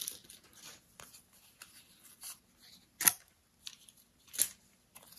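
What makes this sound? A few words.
booster pack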